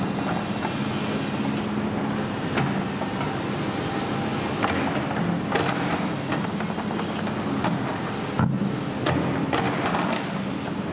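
Doosan crawler excavator's diesel engine running steadily as its bucket scrapes and scoops soil, with gritty crunching and a few sharp knocks scattered through.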